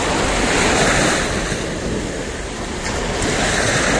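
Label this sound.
waves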